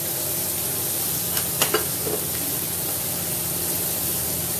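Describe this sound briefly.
Chopped onion sizzling as it fries in ghee in a non-stick frying pan, stirred now and then with a wooden spatula that scrapes and taps against the pan in irregular clicks.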